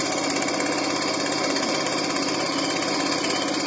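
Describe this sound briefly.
A small boat's engine chugging steadily, slowly growing fainter as the boat moves off across the water.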